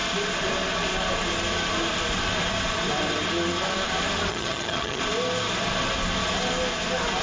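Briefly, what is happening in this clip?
GWR Hall class steam locomotive No. 4930 standing with a steady hiss of steam.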